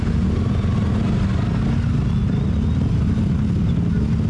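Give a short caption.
Motorcycle engines running at low speed, a steady low rumble whose pitch wavers slightly as the bikes creep along.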